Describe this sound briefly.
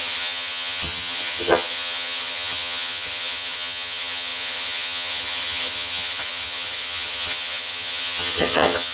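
Sliced onion, bell peppers and carrot sizzling in oil in a metal wok, stirred and turned with a silicone spatula.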